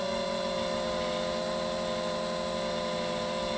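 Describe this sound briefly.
Steady whine of a small electric model aircraft's motors and propellers, heard from its onboard camera.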